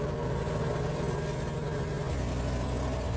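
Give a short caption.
Vehicle engine running steadily as it drives slowly along a bumpy dirt farm track, heard from inside the cab.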